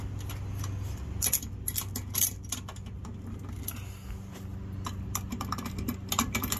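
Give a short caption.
Metallic clicks and small rattles as a nut is worked off the caging bolt of a truck's air brake chamber.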